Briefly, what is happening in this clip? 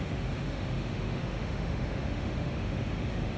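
Steady rushing noise of a laser cutting machine's exhaust fans and air blowers running, with a low hum underneath and no change throughout.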